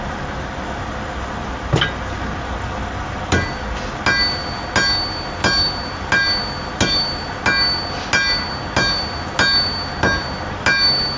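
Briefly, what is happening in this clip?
A hand hammer strikes red-hot spring steel on an anvil, setting a forge weld in a billet.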